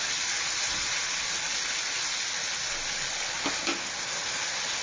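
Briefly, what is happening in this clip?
Oil sizzling steadily in a wok with frying chopped ginger, garlic and green chilies and freshly added tomato sauce, stirred with a wooden spoon.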